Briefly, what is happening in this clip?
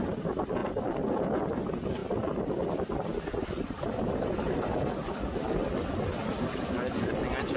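Strong wind buffeting the microphone together with choppy water rushing and splashing along a small sailboat's hull under sail, a steady loud noise throughout.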